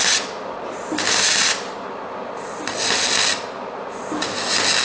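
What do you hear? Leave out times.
Electric arc welding on a stainless steel exhaust downpipe, fixing the wideband lambda sensor bung in place.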